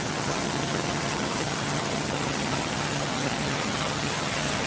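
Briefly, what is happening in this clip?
Upper Latourell Falls plunging into its pool: a loud, steady rush of falling water.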